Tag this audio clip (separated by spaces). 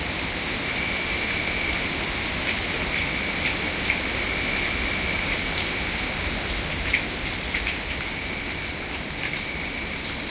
aftertherain Bijagua Costa crikets night Rica Tenorio